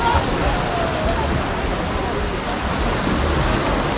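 Steady wind and water noise with a low rumble. Faint distant voices call over it.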